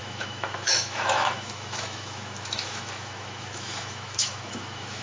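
Hands kneading chunks of meat and sliced onion in a stainless steel bowl, with a few knocks and clatters. A spice tin is set down on the wooden board about half a second in, and a louder thump near the end is a glass oil bottle being put down on the board.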